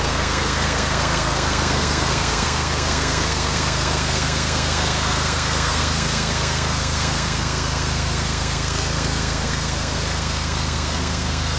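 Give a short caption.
Argo amphibious ATV's engine running steadily while it drives along a muddy trail, a low drone under a loud rushing noise.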